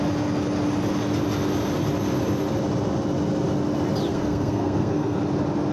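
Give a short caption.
Plywood double sizer trimming machine running at a constant loud level: saw motors, conveyors and dust extraction make a steady drone with a constant hum, and a couple of short high whines fall in pitch along the way.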